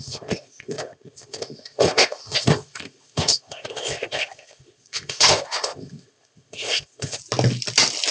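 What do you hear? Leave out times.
Hands opening a cardboard trading card box and handling its packaging: a run of knocks and taps against the box and table, with scraping between them.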